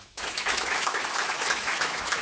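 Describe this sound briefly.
Audience applauding: dense, steady clapping from many hands.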